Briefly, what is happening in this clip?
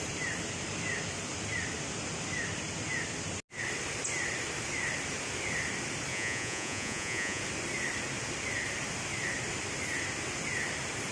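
Night jungle ambience: a steady hiss of insects and surroundings.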